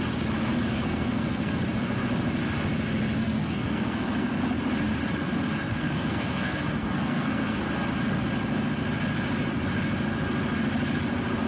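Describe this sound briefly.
Intercity passenger train running steadily along the line, heard from inside its rear end.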